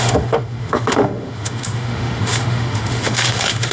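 Cured fiberglass laminate being pried and worked free of a taped wooden mold with a metal scraper: scattered sharp clicks and crackles, bunched in the first second and again near the end. A steady low hum runs underneath.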